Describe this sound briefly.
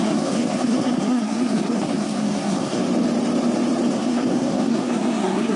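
Tractor-driven Leader wheat thresher running steadily at full speed, its drum threshing wheat bundles and blowing out chaff, over the steady hum of the tractor engine that powers it.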